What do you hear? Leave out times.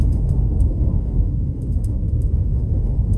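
Steady low road rumble inside a Subaru Impreza's cabin as it drives on a snow-covered highway, tyres running on packed snow, with faint high ticks now and then.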